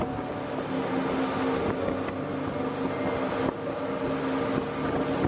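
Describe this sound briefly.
Motorboat running at speed, its engine giving a steady hum under the rushing of the wake and spray churned up behind the stern.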